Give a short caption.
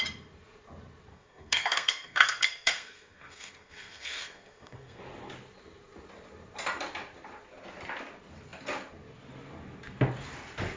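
Crockery clattering.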